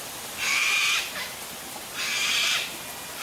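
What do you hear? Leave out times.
Sulphur-crested cockatoos screeching.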